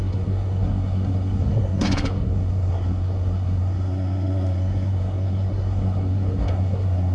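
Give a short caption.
Kubota U17-3 mini excavator's diesel engine running steadily close up, with the pitch of its drone shifting a little as the boom and arm are moved.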